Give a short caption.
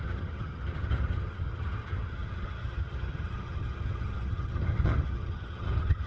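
Wind buffeting an action camera's microphone over the rumble of a truck driving on a rough dirt road, heard from the open cargo bed.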